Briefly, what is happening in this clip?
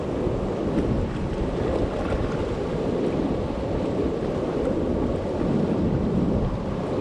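River water pouring over a low-head dam and churning in the turbulent spillway pool below it: a steady, heavy rushing noise without let-up.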